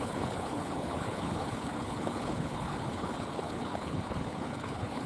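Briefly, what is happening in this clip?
A steady wash of surf and wind on the shore, with the engines of outrigger fishing boats motoring in faintly beneath it.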